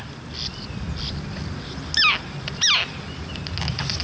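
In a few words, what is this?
avocet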